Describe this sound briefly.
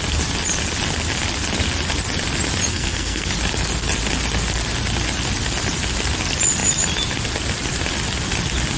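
Steady rain falling, a fine even hiss with scattered drop ticks.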